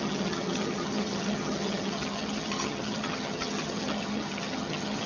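Fish fillets sizzling as they pan-fry in hot oil in a skillet, with a steady low hum underneath.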